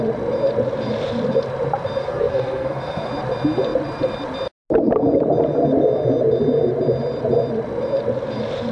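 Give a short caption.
Underwater bubbling and gurgling of air rising from scuba gear over a steady hum.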